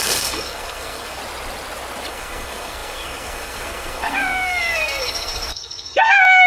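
A water splash dying away, then a steady gentle stream hiss with faint chirps. About five and a half seconds in, a loud call glides downward.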